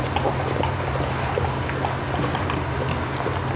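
Boxer dam licking and mouthing her newborn puppy: a run of small wet clicks and smacks. A steady low hum runs underneath.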